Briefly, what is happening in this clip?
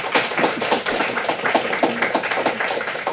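Audience applauding.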